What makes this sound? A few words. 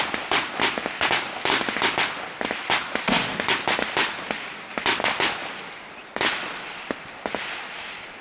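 cracks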